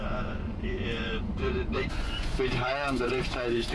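Speech over the steady low rumble of a tour coach driving, heard from inside the coach; about two seconds in the rumble fades and louder speech takes over.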